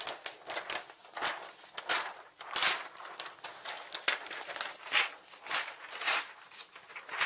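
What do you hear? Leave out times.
A sheet of pattern paper crackling and rustling in irregular bursts as hands separate the plotter-cut pattern pieces from it.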